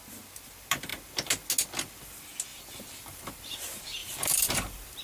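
Socket wrench being worked on the steering wheel's centre retaining nut to tighten it: several light metallic clicks about half a second in, then a short louder rasping stroke near the end.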